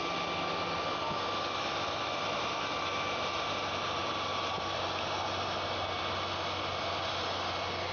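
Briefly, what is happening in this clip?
Steady running noise inside a moving bus.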